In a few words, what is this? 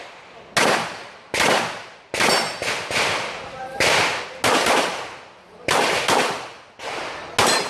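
pistol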